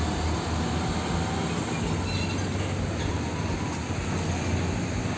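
Heavy diesel tanker truck running: a steady low engine sound under a dense, even noise.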